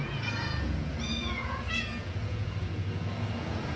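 Kitten mewing: three short, high-pitched mews in the first two seconds, the second one arching up and down, over a steady low hum.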